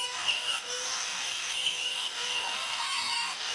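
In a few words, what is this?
angle grinder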